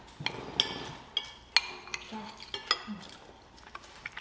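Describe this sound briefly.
A metal spoon and chopsticks clinking and scraping against Villeroy & Boch porcelain rice bowls.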